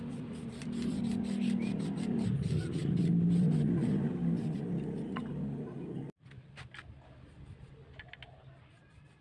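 Aerosol spray-paint can hissing in short, repeated bursts, over a louder low rumble that swells to a peak about three and a half seconds in and then fades. The sound cuts off suddenly just after six seconds, leaving a quieter background with a few light knocks.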